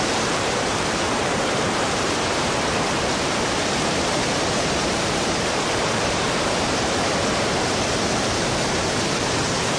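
Loud, steady rush of airflow and engine noise aboard a SeaRey amphibian light aircraft in flight, with a faint engine hum becoming audible near the end.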